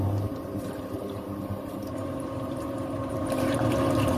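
Potato-and-cheese sticks deep-frying in hot oil, a steady sizzling and bubbling with small crackles that grows louder about three and a half seconds in.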